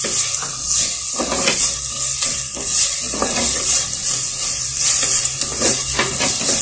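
Chopped onions sizzling in hot oil in an earthenware clay pot, stirred with a wooden spatula: irregular scraping strokes over a steady sizzle.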